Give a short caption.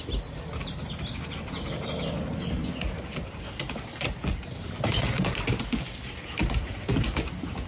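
A puppy and a senior golden retriever play-wrestling on a wooden deck: scuffling and knocks.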